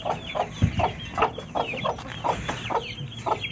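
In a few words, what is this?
chicken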